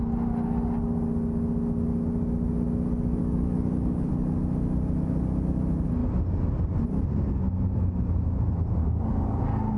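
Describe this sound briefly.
Engine of the Mopar-engined Fairlady race car running hard at speed, heard from inside the cabin.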